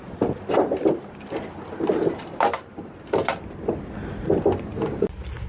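A series of irregular knocks and thumps, a few of them sharp clicks, at uneven intervals.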